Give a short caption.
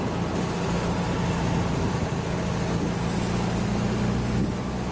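Old air-cooled Volkswagen Beetle flat-four engines running as the cars drive along at a steady speed, with road and wind noise. The engine note changes abruptly a few times.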